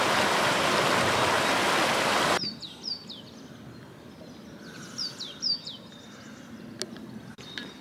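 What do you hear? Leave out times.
Small songbirds chirping and calling, with short downward-sweeping calls.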